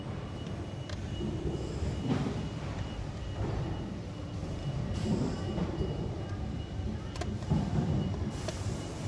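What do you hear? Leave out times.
Clicks and scraping from a screwdriver and gloved hands working at a refrigeration compressor's terminal box, over a steady rumbling background noise.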